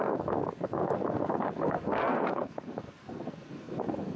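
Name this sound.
wind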